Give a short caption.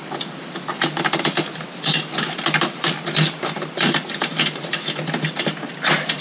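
Irregular plastic clicks and small taps as the inside door-handle trim piece on a 1996 C4 Corvette door panel is pried and worked loose by hand, with a few sharper clicks among them.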